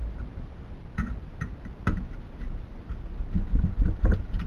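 Irregular clicks and knocks of parts and tools being handled while a DLP television is taken apart by hand, with a cluster of louder knocks and dull thumps near the end.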